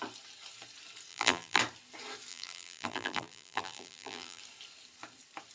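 Wooden spatula scraping and pressing mashed boiled potatoes around a non-stick kadhai of hot ghee, with irregular scrapes and knocks against the pan over a faint sizzle of the frying. The strokes come thickest in the first few seconds and thin out towards the end.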